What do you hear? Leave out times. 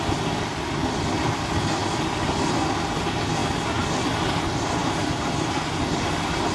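Motorcycle running at a steady pace while being ridden, a constant dense rumble of engine and road noise.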